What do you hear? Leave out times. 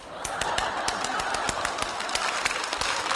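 Studio audience laughing and clapping.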